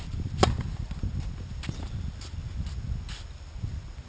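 Tennis serve: the racket strikes the ball with a sharp crack about half a second in, followed by several fainter knocks of the ball bouncing and being struck as the point goes on, over a steady low rumble.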